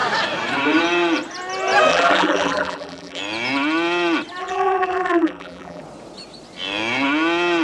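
Cattle mooing: drawn-out moos about a second long, each rising and then falling in pitch, coming in pairs about three seconds apart.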